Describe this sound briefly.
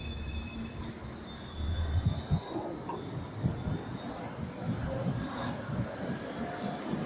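Articulated low-floor tram passing close by on street track: a low rumble that builds.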